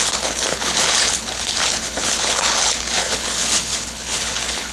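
Clear plastic wrapping crinkling and crackling in many small clicks as it is handled and cut away with scissors.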